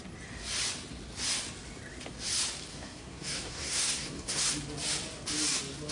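A hand broom sweeping a bare packed-earth yard: short swishing strokes that begin about a second in and quicken to about two a second.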